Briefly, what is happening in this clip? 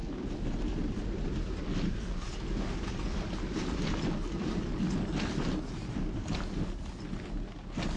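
Wind buffeting the microphone while riding, a loud, rough low rumble.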